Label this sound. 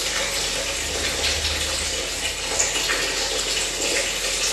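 water tap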